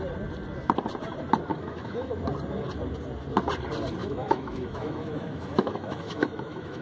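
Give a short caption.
A frontón ball smacking off the concrete front wall and floor and being struck by the players during a rally.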